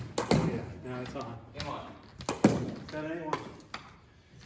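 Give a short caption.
Pickleball rally: paddles striking a hard plastic pickleball in quick, irregular exchanges, with the ball bouncing on a hardwood gym floor. The hits echo in the large gym.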